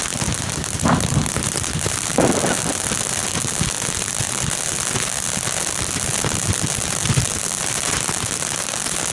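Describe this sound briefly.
Ground firework fountains hissing steadily as they spray sparks, with scattered crackles and a couple of sharper pops.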